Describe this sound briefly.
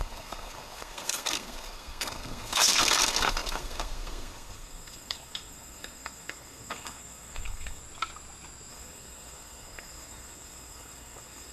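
A bamboo lattice panel rustling and clattering as it is handled and laid on grass, in four sharp swishes with light clacks of bamboo strips between them.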